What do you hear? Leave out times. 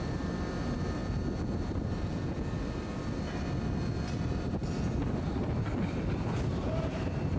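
Steady loud drone of an offshore vessel's deck machinery.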